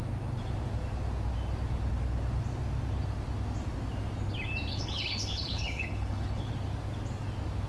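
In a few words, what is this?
birds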